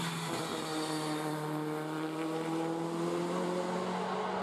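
Rally car engine at full throttle, driving past on a hill-climb course: the engine note dips briefly about half a second in, then climbs steadily as the car accelerates.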